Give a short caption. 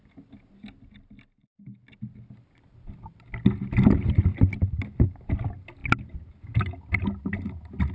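A dog lapping and eating from a water bowl, heard from a GoPro lying in its housing at the bottom of the bowl.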